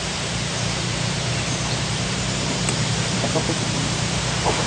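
Steady hiss and low hum of a small tour boat moving along a marsh canal, with a few short bird calls in the second half.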